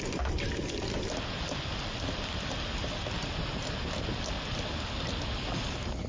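Food frying in oil in pans on a two-burner camp gas stove, an even sizzle that stops about five and a half seconds in. A utensil knocks once under half a second in, with a few small clicks as food is lifted out with a spatula.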